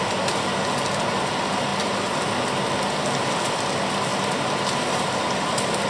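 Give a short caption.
Steady sizzling of dried fish and fried shallots frying in a stainless steel pan, over a constant hum.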